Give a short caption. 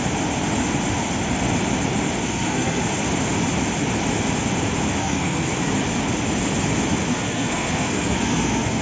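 A waterfall in flood, brown muddy water pouring down a rock cascade into a churning pool: a loud, steady rush of water that does not change.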